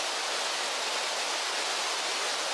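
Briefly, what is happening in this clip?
Steady rush of white water pouring over Brooks Falls, the low rock-ledge waterfall on the Brooks River, an even hiss-like sound with no breaks or changes.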